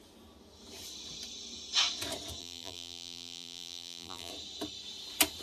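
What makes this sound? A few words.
model railway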